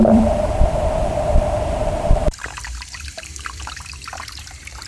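Loud rumbling noise with a steady mid-pitched tone, heard through a homemade piezo-disc ground microphone set on the road surface above a leaking water main; it cuts off suddenly about two and a half seconds in. Then, much quieter, water trickling and splashing out of a burst pipe at a brass fitting.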